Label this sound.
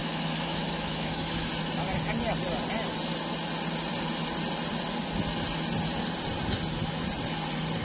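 diesel engine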